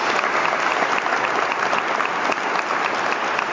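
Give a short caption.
Congregation applauding.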